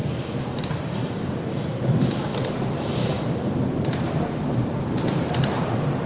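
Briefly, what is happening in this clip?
Scattered clicks of a computer mouse and keyboard, several coming in quick pairs, over a steady low background hiss.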